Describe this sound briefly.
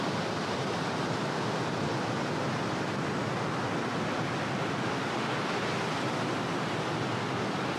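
Ocean surf breaking and washing ashore, a steady noise without a break.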